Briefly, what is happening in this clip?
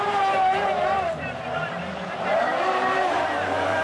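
Several speedway sidecar outfits racing, their engines revving up and down in pitch through the turns.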